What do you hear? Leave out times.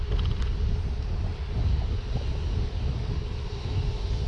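Wind buffeting the microphone and a low rumble from riding along a paved path on a small vehicle.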